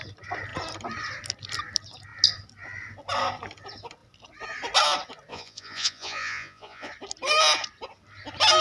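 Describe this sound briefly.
Chickens clucking over and over in short repeated calls.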